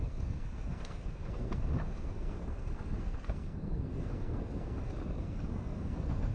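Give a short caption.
Wind buffeting the microphone over the rattle and rumble of a mountain bike descending a rough dirt trail, with a few sharp knocks as it hits roots and bumps.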